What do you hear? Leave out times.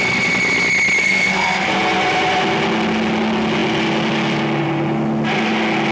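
Loud, distorted electric guitars from a live rock band, holding droning chords in a dense wash of noise.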